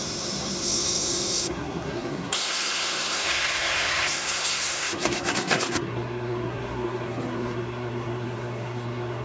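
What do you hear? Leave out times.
Knife-making workshop sounds across several cuts.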